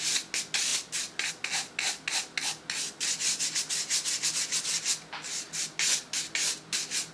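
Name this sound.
brush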